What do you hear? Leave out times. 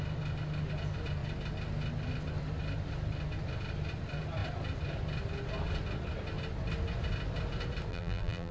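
Bombardier Innovia APM 100 rubber-tyred people-mover car running along its guideway.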